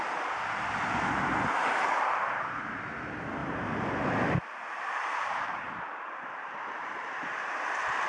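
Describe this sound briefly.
Vintage cars and modern traffic driving past on a city road: engines running and tyre noise.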